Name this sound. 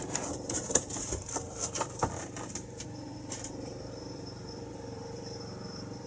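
cat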